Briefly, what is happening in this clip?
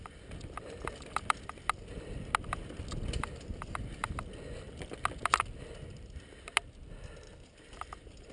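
Mountain bike rattling over a bumpy dirt trail at speed: many sharp clicks and knocks from the bike over a steady low rumble of wind and tyres on the camera's microphone.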